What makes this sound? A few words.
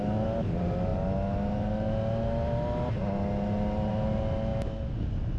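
motorcycle engine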